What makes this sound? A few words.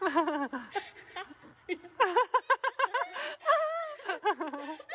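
laughter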